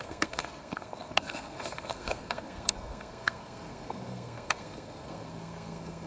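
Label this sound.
clicks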